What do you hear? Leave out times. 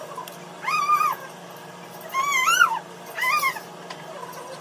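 An animal's high whining calls: many short cries that rise and fall in pitch, repeated all through.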